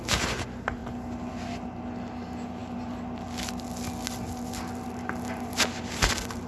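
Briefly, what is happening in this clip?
A cat's paws stepping and pawing on a woven rug close to the microphone: a handful of short taps and rustles.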